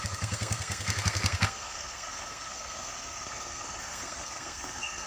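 Isuzu truck's diesel engine idling with an even, pulsing rumble, cut off suddenly about 1.5 seconds in. After that there is a quieter steady background hum with a brief high chirp near the end.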